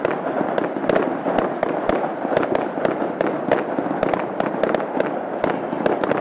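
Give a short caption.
Fireworks going off.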